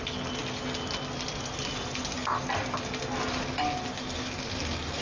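Chopped onions, just added to hot oil and whole spices, sizzling in a nonstick frying pan while a wooden spatula stirs them. A few scrapes and knocks of the spatula against the pan come about halfway through.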